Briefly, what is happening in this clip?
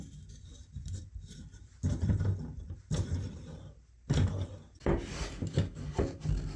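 Wooden board levering and rubbing against a Moen shower valve cartridge stem to pry the cartridge out of the valve body: irregular wooden scraping, creaking and knocks.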